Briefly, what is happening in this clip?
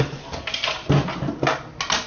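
Irregular clicks and knocks from handling a metal card tin and hard plastic card holders on a glass counter as the tin is opened and emptied.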